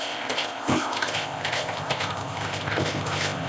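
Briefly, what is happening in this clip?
Red silicone spatula stirring and scraping a moist stuffing mix of breadcrumbs, vegetables, butter and egg around a nonstick skillet, with soft scrapes and a few light taps against the pan.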